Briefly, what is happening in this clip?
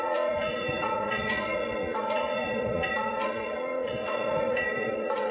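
Three church bells swinging in an open bell frame, all ringing together in a full peal (plenum). Their strikes fall unevenly and overlap in a continuous ringing, a call to Sunday Mass.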